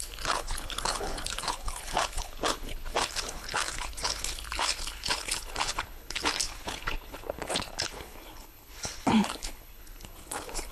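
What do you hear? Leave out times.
A person biting and chewing grilled skewered food, with many sharp crunches and wet chewing throughout.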